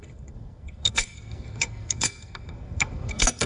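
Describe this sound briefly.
Sharp metallic clicks and clinks of a socket wrench working the handlebar clamp bolts.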